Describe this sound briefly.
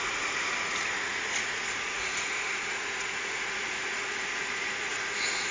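Steady kitchen background noise.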